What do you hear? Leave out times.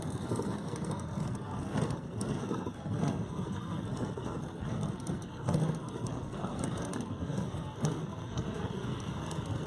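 Road noise inside a moving vehicle on a rough road: a steady low rumble with constant small rattles and knocks from the cabin as it jolts along.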